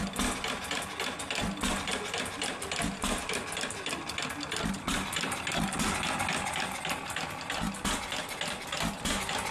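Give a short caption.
Bluffton Ideal 3/4 hp hit-and-miss engine running, a fast, regular clatter of beats from the engine and its valve gear.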